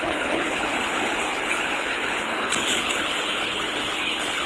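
Shallow creek water running over rocks, a steady rushing. One sharp click a little past halfway.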